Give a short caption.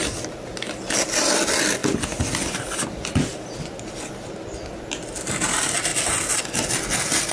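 Scissors slitting the packing tape along the seams of a cardboard box, in three spells of scraping and tearing with a few sharp clicks.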